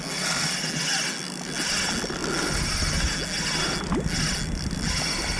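Water rushing and lapping along a kayak's hull as it moves, the hiss swelling and easing every second or two. Wind starts buffeting the microphone about two and a half seconds in.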